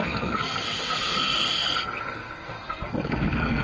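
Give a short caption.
Scuba diver breathing through a regulator underwater: a hiss on each inhale and a burst of bubbling exhaust on each exhale, repeating slowly several times.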